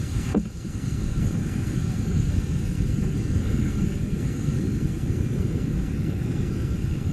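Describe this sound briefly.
Wind buffeting the microphone and water rushing along the hull of a sailing yacht under way, a steady low noise.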